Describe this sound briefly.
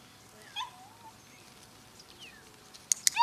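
Several short animal cries falling in pitch.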